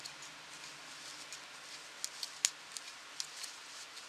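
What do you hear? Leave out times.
Knitting needles clicking lightly as stitches are knitted, a dozen or so faint clicks at uneven intervals over quiet room hiss.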